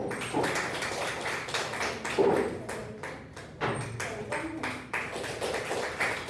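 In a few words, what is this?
applause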